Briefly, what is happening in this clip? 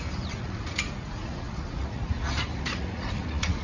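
Irregular metallic clicks and rattles from an old roadster bicycle as it is mounted and ridden, about eight sharp ticks over a low steady rumble.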